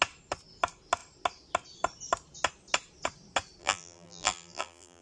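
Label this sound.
hatchet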